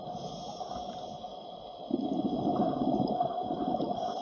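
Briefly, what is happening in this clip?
Scuba diver breathing through a regulator, heard underwater.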